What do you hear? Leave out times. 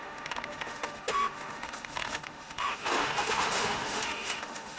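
A car driving, heard from inside.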